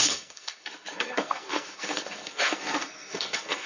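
A sealed cardboard box being opened by hand: a short sharp tearing noise at the start, then scattered taps, rustles and scrapes of cardboard being pulled open.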